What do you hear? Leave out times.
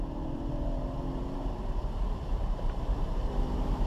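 Car engine and road noise heard from inside the cabin on a track lap, with a heavy low rumble.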